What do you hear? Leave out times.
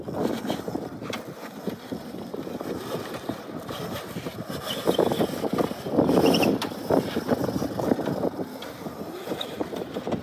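Upgraded 72-volt Razor Crazy Cart XL drifting on concrete: tyres scrubbing in uneven surges, with a few short high chirps.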